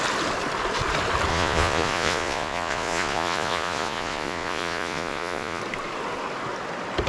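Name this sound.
river water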